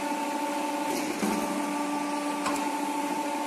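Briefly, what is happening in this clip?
CNC tube bending machine running through a bend cycle.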